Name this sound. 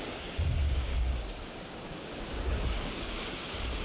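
ocean waves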